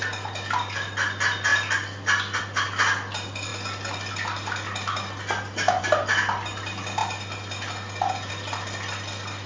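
Wire whisk beating raw egg whites in a glass bowl, the wires clicking and tapping rapidly against the glass.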